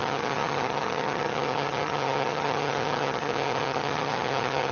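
An engine running steadily at a constant speed, with no revving.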